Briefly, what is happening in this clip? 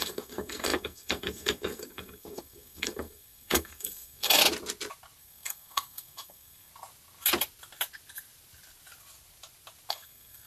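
Small plastic clicks and clatter as the wheels of a WPL B-36 Ural RC truck are handled and fitted onto its hubs.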